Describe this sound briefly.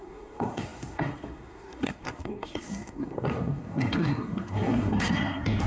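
Scattered metallic clinks, knocks and rattles of tools and fittings being handled.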